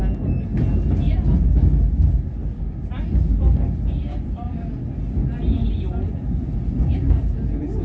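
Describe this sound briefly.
Steady low rumble inside a Stoos funicular cabin as it climbs the track, with passengers' voices murmuring faintly over it.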